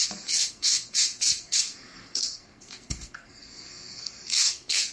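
A small 3D-printed plow wing twisted between the fingers to break it off its crushed print supports: a run of short, scratchy squeaks and crackles, about three a second, with a lull in the middle.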